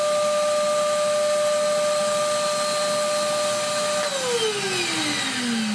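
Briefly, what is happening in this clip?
Wet/dry shop vacuum motor switched on, quickly spinning up to a steady high whine with a rush of air from its bare exhaust port.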